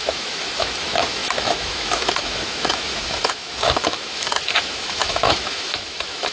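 A knife chopping red onion on a plastic cutting board: irregular sharp taps, some single and some in quick runs, stopping just before the end.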